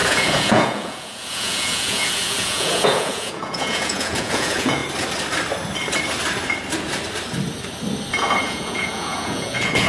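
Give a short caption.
Bottling line running: a steady hiss with rattling and many short knocks of glass beer bottles jostling on the conveyors through the Meheen M6 filler, capper and labeler. A faint high steady whine comes and goes.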